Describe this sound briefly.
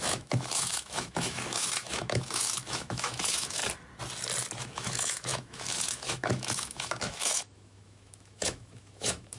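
Hands squeezing, pressing and poking slime: a dense run of sticky squelches with sharp crackles and pops of trapped air.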